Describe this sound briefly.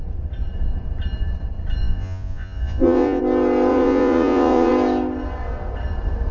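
Norfolk Southern freight train's diesel locomotive horn sounding two blasts.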